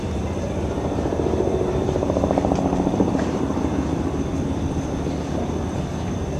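A passing engine with a fast throbbing pulse, swelling to its loudest about two and a half seconds in and then fading.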